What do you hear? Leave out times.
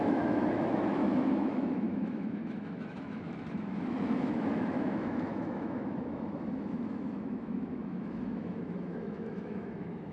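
Inverted steel roller coaster train running along its track with a continuous rumble that swells and fades several times as it passes through the layout.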